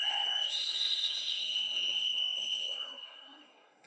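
Wrestling time-clock buzzer: one loud, steady, high-pitched tone about three seconds long that then dies away in the gym, marking the end of a period.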